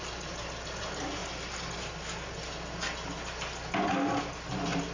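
Steady hiss with a constant low hum from old home-camcorder audio, with a few faint rustles, and a short voice sound about three and a half seconds in.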